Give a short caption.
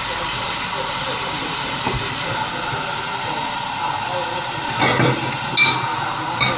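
Kitchen faucet running steadily into a sink.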